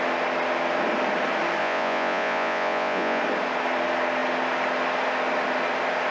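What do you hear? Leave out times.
Single-engine light aircraft's piston engine and propeller running steadily at climb power, heard inside the cockpit as a constant drone with a steady hum in it.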